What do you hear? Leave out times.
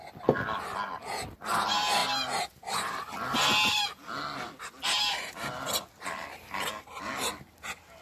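Muscovy ducks hissing and huffing in quick, repeated breathy puffs.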